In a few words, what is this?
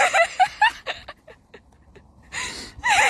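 laughter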